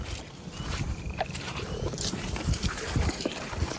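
Footsteps on the ground of a field, with irregular thumps and knocks as the rifle and camera are carried along.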